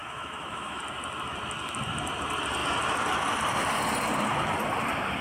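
A MAN semi-truck pulling a tipper trailer drives past close by. Its engine and tyre noise builds up, is loudest about three and a half seconds in as it passes, then fades.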